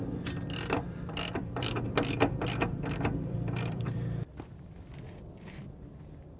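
Hand socket ratchet clicking in short runs as it turns the mounting nut on a motorhome shock absorber, about three clicks a second over a low steady hum. About four seconds in, the sound drops suddenly to a quieter background with only faint clicks.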